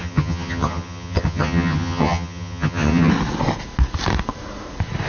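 Close-miked fingertips tapping and scratching on a textured red object: scattered sharp clicks with a few soft rustling passages in between.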